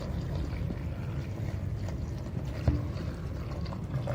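Water being poured from a jug into a pressure cooker over chickpeas, onion and tomato, heard faintly, with one light knock a little under three seconds in.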